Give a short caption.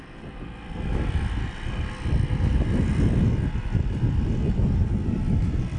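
Wind buffeting the microphone.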